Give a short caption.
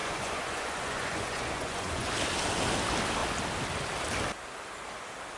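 Small Baltic Sea waves washing over a stony shore, with wind.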